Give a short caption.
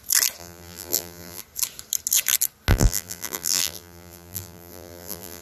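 Grafting tape pulled off its roll and stretched around a walnut graft to bind it tightly: short crackling, tearing strokes at irregular intervals.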